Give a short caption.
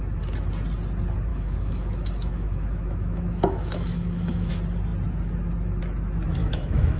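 Scattered light clicks and knocks of hands and a tool working on a wooden rowing machine's seat and rail.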